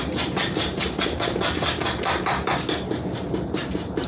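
A fork beating eggs in a well of flour on a marble pastry board: quick, light ticks and scrapes of the tines against the stone, about five or six a second, a little harder around the middle.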